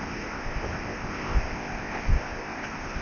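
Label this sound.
creek water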